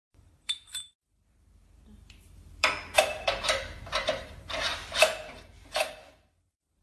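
Steel extruder parts clinking together: two light clinks about half a second in, then a run of about seven ringing metal clanks between two and a half and five and a half seconds in as the barrel and screw are fitted onto the snack extruder. A faint low hum runs underneath.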